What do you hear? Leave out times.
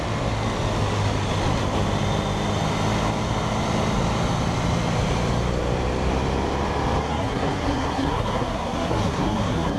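Motorcycle engine running under load with heavy wind rush over the bike-mounted microphone.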